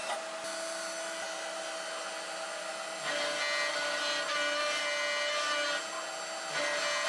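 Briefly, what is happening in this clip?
Vertical milling machine cutting a metal block with a small end mill.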